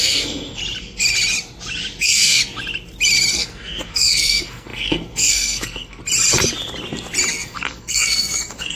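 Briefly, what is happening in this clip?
Budgerigar chicks calling.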